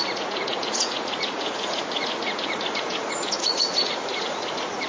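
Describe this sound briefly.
Forest ambience.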